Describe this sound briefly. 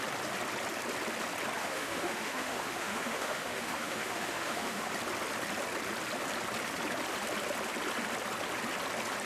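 Stream water flowing steadily, an even rushing and trickling that doesn't change.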